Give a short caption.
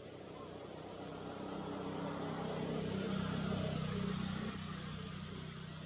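Steady high-pitched drone of an insect chorus.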